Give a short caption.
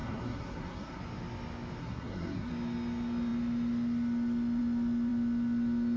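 A 2013 Trane XB13 4-ton heat pump's outdoor unit running in its defrost cycle, the compressor giving a steady hum.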